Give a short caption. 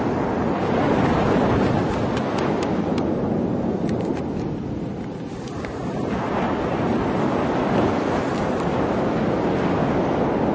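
Ocean surf washing onto a sandy beach, a steady rush of noise that swells and eases several times.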